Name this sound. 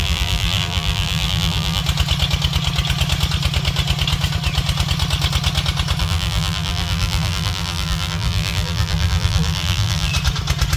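tractor engine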